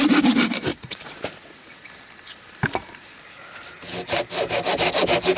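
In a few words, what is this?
hand saw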